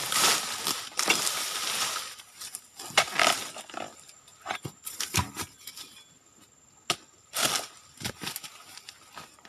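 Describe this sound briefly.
Irregular rustling and crunching of dry oil palm fronds and leaf litter, with a few sharp knocks, from a harvesting pole chisel being worked at the base of a low palm.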